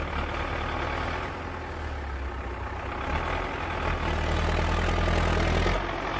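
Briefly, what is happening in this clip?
Belarus 820 tractor's four-cylinder diesel engine working steadily under load as it pulls a plough through the soil.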